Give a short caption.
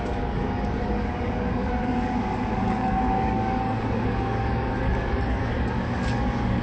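JR 209-500 series electric train running, heard inside a motor car: a steady rumble of wheels on rail with traction-motor whine tones that drift slowly in pitch.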